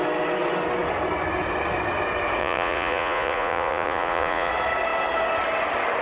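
Stadium crowd cheering as a steady roar of many voices, the reaction to a touchdown just scored, heard through the TV broadcast with faint held tones in the mix.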